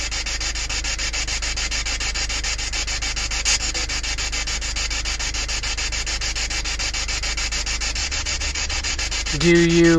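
A steady rasping hiss with a fast, even pulse over a constant low rumble. Near the end comes a short, low murmured voice.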